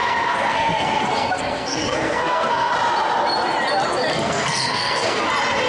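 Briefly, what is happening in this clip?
Basketball bouncing on a hardwood gym floor during play, with many short knocks and the steady chatter of spectators, echoing in a large gym.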